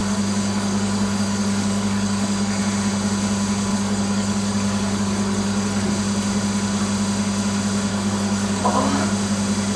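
Steady low electrical hum, like mains hum from a sound system. A faint short sound comes about nine seconds in.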